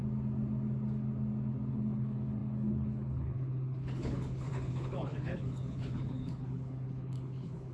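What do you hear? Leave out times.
Otis traction elevator car riding down: a steady low hum.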